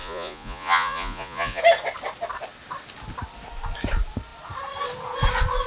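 A flock of laying hens clucking with many short, scattered calls and one drawn-out call near the end, over a few low thumps.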